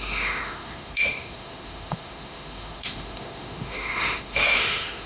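A paintbrush stirring purple paint in a small glass bowl: soft scraping swishes, with the brush clinking sharply against the glass twice, about a second in and about three seconds in.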